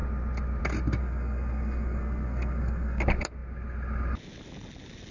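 A 4WD's engine idling with a steady low hum, heard from inside the cab, with a couple of sharp clicks as the driver's door is unlatched and opened. Near the end the engine sound cuts off abruptly and gives way to quieter wind noise on the microphone.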